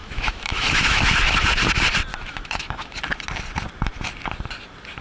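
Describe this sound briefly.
Handling noise from an action camera being moved and set down on the sand: scattered clicks and knocks.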